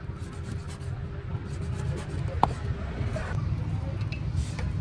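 Meat cleaver chopping and scraping raw beef on a wooden chopping block: light scattered knocks and scrapes, with one sharp ringing knock about halfway, over a steady low rumble.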